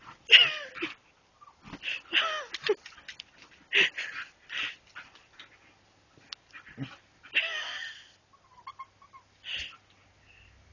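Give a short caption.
Dog yipping and whining in excited play, a rapid string of short high calls, several sliding down in pitch.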